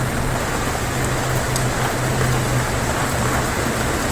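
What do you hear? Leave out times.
Steady rain falling on a flat roof, with a few sharper drop ticks now and then.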